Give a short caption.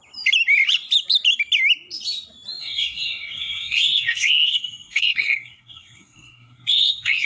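Male Oriental magpie-robin singing.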